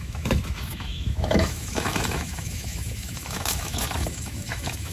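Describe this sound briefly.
Scattered light clicks and taps of a spatula and plastic plate as toast is handled on a camp table, over a steady low outdoor rumble.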